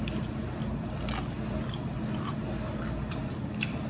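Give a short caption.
Close-up eating sounds: a woman biting and chewing a crisp-fried birria taco, with a few sharp crunches scattered through.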